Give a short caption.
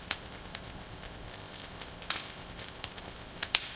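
Wood fire crackling, with frequent sharp irregular pops, as kindling burns in the gap between two long white ash logs.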